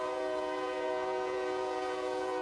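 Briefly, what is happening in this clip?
BNSF diesel locomotive air horn sounding the grade-crossing signal: two long blasts, a short one and a long one, each a chord of several notes.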